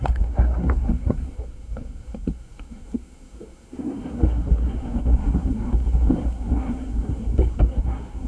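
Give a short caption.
Water sloshing and bubbling against a GoPro camera's housing as it is moved about at the surface of shallow lagoon water, with a rough low rumble and scattered knocks from handling.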